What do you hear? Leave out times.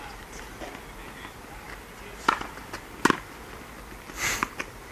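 Tennis rally.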